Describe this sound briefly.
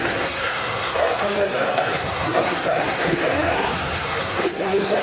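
Electric 1/10-scale 2WD buggies with 17.5-turn brushless motors racing on an indoor dirt track: a steady hissing, whirring haze of motors and tyres. Indistinct talking runs underneath throughout.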